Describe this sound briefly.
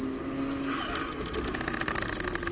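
Car engine heard from inside the cabin while driving hard on a race circuit: revs climb through the gears with sharp drops at each upshift, and fall away for long stretches when slowing for corners. Steady road and wind noise underneath.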